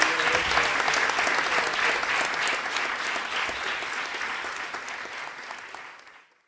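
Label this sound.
applause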